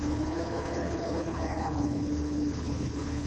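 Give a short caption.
A fishing boat's engine and deck machinery running with a steady hum.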